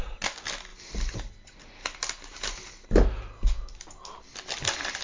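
Gloved hands handling trading cards and a plastic-wrapped Prizm football value pack on a tabletop: a run of light clicks and crinkles, with a dull knock about three seconds in.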